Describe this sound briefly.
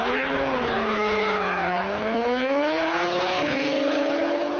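Two sport motorcycles held at steady revs on a drag-strip start line.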